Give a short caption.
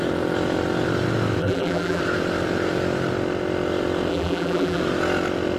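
Vehicle engine running at a steady speed, a constant even hum with road noise.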